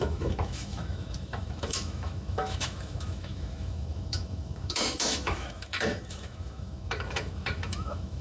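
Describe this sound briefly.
Torque wrench tightening the wheel hub assembly bolts: light ratchet clicks, with a few much louder sharp clicks as the wrench breaks over at its 140 ft-lb setting.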